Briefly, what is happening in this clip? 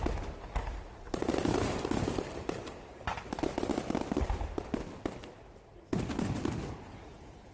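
Aerial fireworks display.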